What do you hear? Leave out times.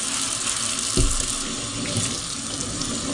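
Kitchen tap running steadily into a stainless steel sink while a wooden cutting board and a knife are rinsed under the stream. A few sharp knocks and clinks break through the water.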